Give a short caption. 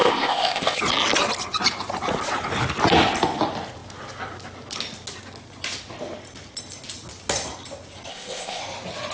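A dog close to the phone, with irregular clicks, knocks and rustling from its moving about on a hard tiled floor and the phone being handled.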